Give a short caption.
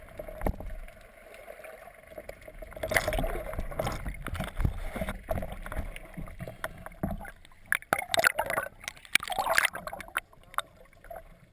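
Water rushing and sloshing against an underwater camera housing in several loud surges as a spearfisher swims and handles his catch, over a steady faint hum.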